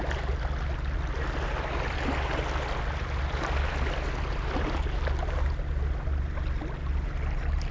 pier, Novigrad, Croatia - eavesdropping: waves slither
waves slither on pier